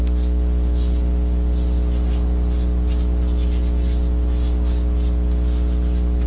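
Steady low electrical hum, with faint soft rubbing strokes as a cleansing pad is wiped over the skin of the chest.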